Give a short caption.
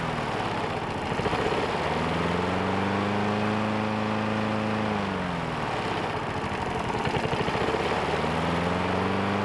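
Lawn mower's small single-cylinder engine running on gasoline vapor drawn through a hose from a bubbling fuel container. Its speed sags and picks back up several times as the vapor/air mix is set at the intake.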